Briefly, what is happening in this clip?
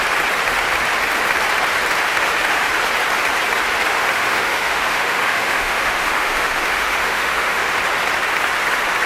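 Audience applauding.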